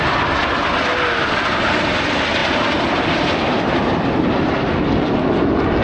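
Jet noise from a formation of KAI T-50B Golden Eagle single-engine jet trainers flying past: a loud, steady rushing, with a faint falling whine about one and a half seconds in as they pass.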